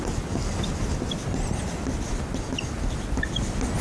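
Dry-erase marker writing on a whiteboard: faint, short taps and strokes of the tip against the board.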